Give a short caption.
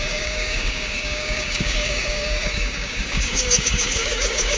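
Electric go-kart motor whining, its pitch rising and falling with speed, with the tires squealing in short bursts through the corners several times.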